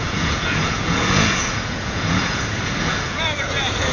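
An ATV engine running low and steady, with indistinct voices in the background.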